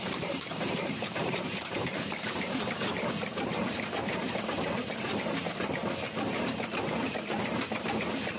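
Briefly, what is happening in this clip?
Old Ruston horizontal single-cylinder diesel engine running steadily, its big flywheel turning, with a fast, even mechanical clatter from the engine and its moving parts.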